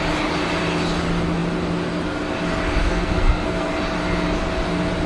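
Boeing 747-400 jet engines running at low power as the airliner taxis: a steady whine with a few held tones over a low rumble.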